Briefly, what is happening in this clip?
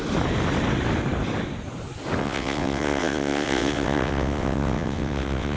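Wind buffeting the action camera's microphone during a fast descent of a groomed snow slope, with ski or board edges scraping and hissing over packed snow.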